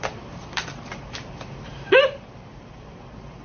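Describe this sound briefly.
A deck of tarot cards being shuffled by hand.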